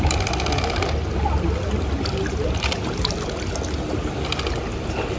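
Pool water trickling steadily, with a low rumble underneath.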